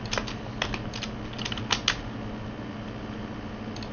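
Computer keyboard keys clacking in quick little runs through the first two seconds, then a pause and two or three more keystrokes near the end, over a faint low hum.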